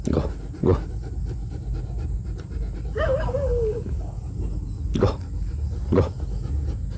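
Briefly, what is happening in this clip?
German Shepherd panting while walking on a leash.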